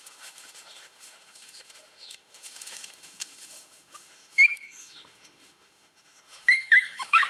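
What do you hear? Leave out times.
Young podenco puppies yapping in quick bursts of short, high barks.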